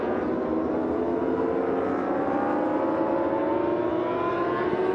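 Racing motorcycle engines running hard, their pitch climbing slowly and steadily as the bikes accelerate. More than one engine is heard at once.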